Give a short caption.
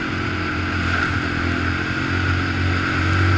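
ATV engine running under way on a dirt trail.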